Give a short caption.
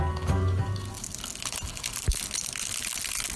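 Crisp shell of a deep-fried samosa, made from spring roll wrapper, crackling and crunching as it is broken open by hand.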